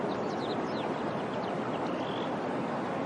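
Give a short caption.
Outdoor background ambience: a steady, even hiss with birds chirping briefly now and then.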